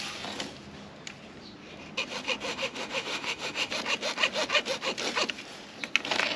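Hand saw cutting through a water pipe with quick, regular back-and-forth strokes. They start about two seconds in, pause briefly a little past the middle, then resume.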